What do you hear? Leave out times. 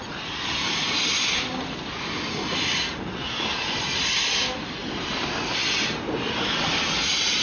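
LNER A4 Pacific steam locomotive 'Bittern' moving slowly.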